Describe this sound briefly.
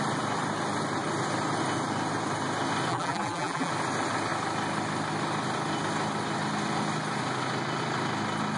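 1971 Mercedes-Benz L508D tow truck's four-cylinder diesel engine idling steadily.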